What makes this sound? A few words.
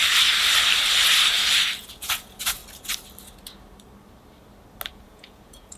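whisk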